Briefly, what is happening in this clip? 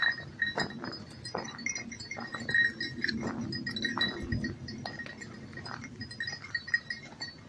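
A small bell jingling on and off in quick runs at one steady pitch, with short brushy crackles in between.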